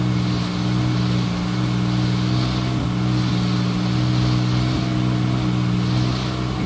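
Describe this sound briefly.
A motor running steadily, a low even drone.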